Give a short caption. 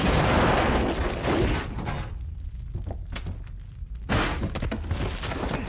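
Film explosion aftermath.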